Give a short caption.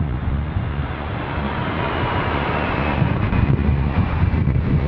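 Airbus A380 with Engine Alliance GP7200 turbofans on final approach, passing low overhead.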